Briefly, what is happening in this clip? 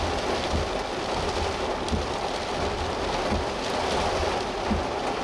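Heavy rain and strong wind of a severe thunderstorm: a loud, steady hiss of rain over a low rumble that comes and goes.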